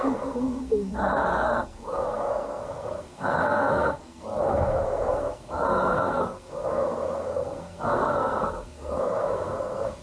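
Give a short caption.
A person breathing hard and fast, quietly.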